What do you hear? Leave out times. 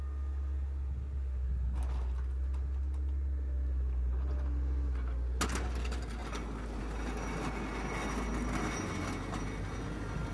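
Caterpillar 906 compact wheel loader's diesel engine running as the machine manoeuvres, its pitch shifting as it works, over a steady low rumble.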